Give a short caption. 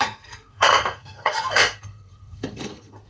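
Dishes and cutlery being handled and set down: irregular clinks and knocks of crockery and utensils, some sharp.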